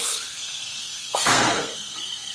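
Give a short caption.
Pneumatic lifting piston depositor cycling.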